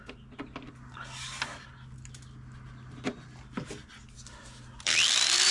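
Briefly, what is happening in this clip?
Handheld electric angle grinder running off a portable power station's AC outlet.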